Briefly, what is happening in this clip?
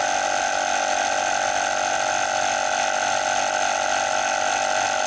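The Duracell Powerpack 450's built-in air compressor running, inflating a car tire toward 40 PSI, with a loud, steady buzz that holds its pitch.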